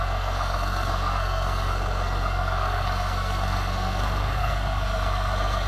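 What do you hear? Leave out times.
John Deere 4440 tractor's turbocharged six-cylinder diesel running as the tractor drives up with its front loader.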